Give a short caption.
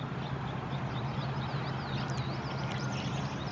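Many short, quick high bird chirps, repeated over a steady outdoor background hiss.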